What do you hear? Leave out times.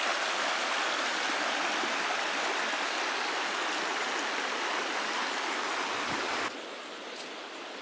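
Shallow mountain river running over a pebbly riffle.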